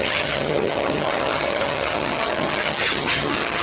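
Steady whooshing noise of a running electric motor moving air, with a faint steady whine through most of it.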